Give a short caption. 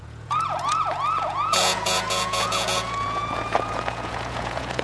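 Emergency-vehicle siren with an engine hum underneath.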